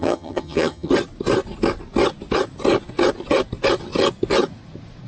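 Halved coconut scraped against the serrated metal blade of a stool-mounted coconut grater, grating out the fresh meat in even strokes about three a second, stopping near the end.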